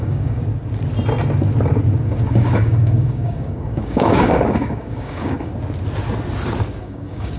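Handling of a corrugated cardboard shipping box bound with plastic strapping as it is opened: rustling and scraping, with one loud, sharp noise about four and a half seconds in.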